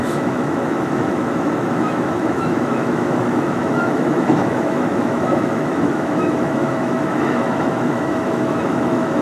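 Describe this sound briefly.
Kintetsu 8800 series electric train under way, heard on board: steady whine from its field-phase-controlled DC traction motors and gearing over the rumble of wheels on rail.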